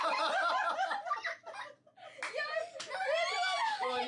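A family laughing and talking excitedly, with two sharp smacks about two and a half and three seconds in.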